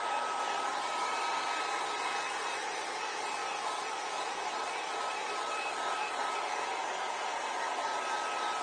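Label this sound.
hair dryer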